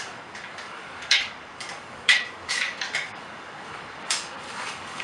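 Steel tire pad arms of a Pittsburgh riding mower/ATV lift jack being slid out and repositioned by hand: a scatter of light metal clicks with a few sharper clanks, the loudest about halfway through.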